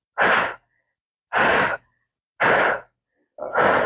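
A person breathing out hard, five forceful exhales about a second apart, in rhythm with exercise repetitions.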